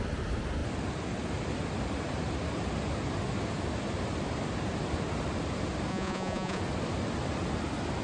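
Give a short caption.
Water pouring over Vazhachal Falls.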